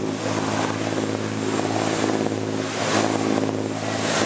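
Boat engine running steadily under way, a constant even hum, with rushing water from the wake and wind noise over it.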